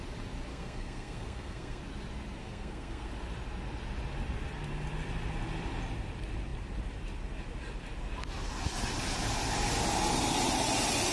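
Diesel engine of a high-deck coach bus running as it pulls away and drives past close by, getting louder about eight and a half seconds in with a rush of engine and tyre noise as it passes.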